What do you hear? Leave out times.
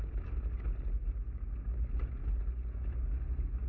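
Polaris RZR side-by-side's engine running as it drives a rough dirt trail, with a deep steady rumble.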